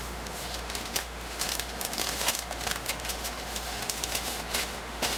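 Thin clear plastic bag crinkling and crackling in the hands as a paper decal sheet is handled with it: many small irregular crackles.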